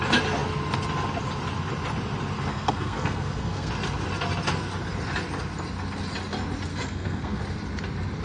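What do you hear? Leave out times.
Hitachi hydraulic crawler excavator's diesel engine running steadily as the machine swings its raised boom and bucket. A few sharp knocks sound over it.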